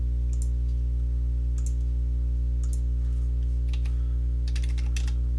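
Scattered computer mouse clicks, then a quick run of keyboard keystrokes about four and a half seconds in as a dimension value is typed, over a steady low electrical hum.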